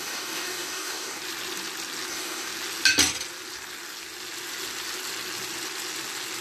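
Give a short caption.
Chopped onion, carrot and tomato sizzling steadily in a frying pan.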